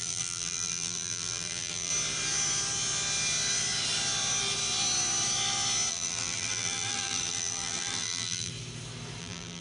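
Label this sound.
table saw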